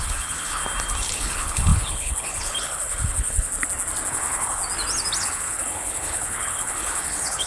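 Insects trilling steadily, a faint high pulsing drone, with a few faint bird chirps and whistles about halfway through and a soft low bump about one and a half seconds in.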